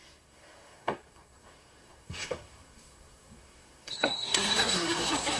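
A few light knocks of hardware being handled, then, about three and a half seconds in, a cordless impact driver starts running with a rapid rattle and a steady whine, driving the mounting screw of a metal drawer pull.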